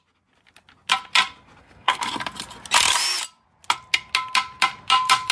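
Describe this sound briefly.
A Ryobi cordless impact wrench hammering the blade bolts loose on a Victa mower's blade disc.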